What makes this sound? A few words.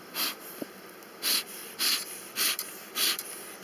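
bee smoker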